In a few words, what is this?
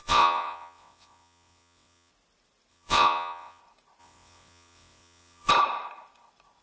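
pistol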